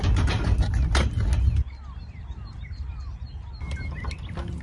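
Irregular light clicks over a low rumble. After a sudden cut comes a quieter stretch of small birds chirping, ending on one sharp click.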